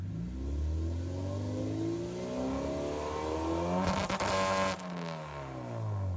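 2006 Acura RSX Type-S four-cylinder with a catless Skunk2 Alpha header and K-Tuned 3-inch exhaust revving in place. The pitch climbs steadily for about four seconds, holds at the rev limiter with rapid crackling for nearly a second, then falls back to idle.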